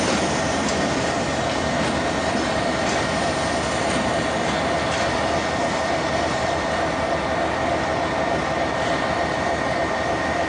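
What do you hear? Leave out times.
CFR Class 60 Sulzer-engined diesel-electric locomotive running close past, its engine and running gear loud.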